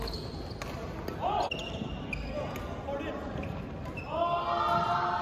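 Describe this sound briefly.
Athletic shoes squeaking in short high chirps, and footsteps and light knocks on an indoor badminton court floor. Players' voices echo in the large hall.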